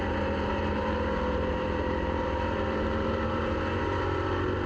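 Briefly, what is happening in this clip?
Race car engine running hard, steady and loud, its pitch dipping and climbing back several times.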